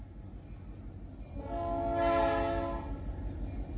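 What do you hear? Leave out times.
Diesel locomotive's multi-note air horn sounding the grade-crossing signal: two long blasts, a short one.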